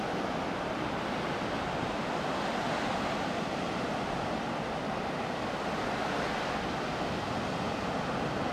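Ocean surf washing on a beach: a steady, even rush of breaking waves.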